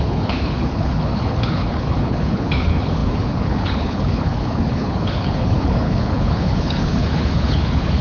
Soundscapes > Urban
050 DMBPARK AMBIENT BIRDS TRAFFIC PEOPLE FARAWAY-FOUNTAIN
birds, park, ambient, traffic, fountain, people